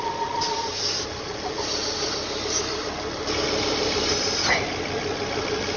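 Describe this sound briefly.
Volvo C30's five-cylinder engine idling with a steady high whistle from the crankcase ventilation at the oil fill cap.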